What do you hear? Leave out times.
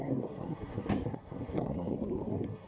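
Wind buffeting the microphone and camera-handling rustle.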